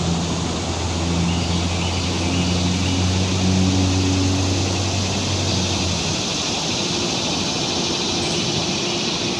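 Steady chorus of evening insects in the woods, with a low steady hum underneath that stops about six seconds in.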